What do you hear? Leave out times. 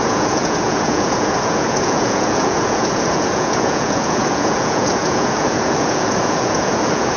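Heavy rain pouring down steadily in a thunderstorm downpour: an even, unbroken rush of rain noise.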